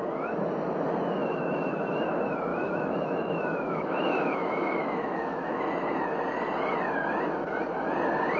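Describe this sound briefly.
Heavy thunderstorm rain pouring steadily, with a thin high whistle that wavers slowly up and down in pitch over it.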